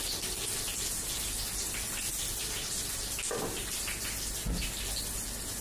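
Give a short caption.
Steady sizzling hiss of breaded mushrooms deep-frying in hot oil in a pan. A few light clicks and a low knock come from a glass jar and its lid being handled.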